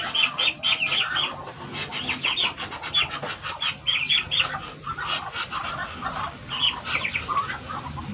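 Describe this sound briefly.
Muscovy ducklings peeping: runs of short, high, rapid peeps, repeated again and again.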